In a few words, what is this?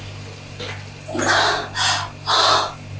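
breathing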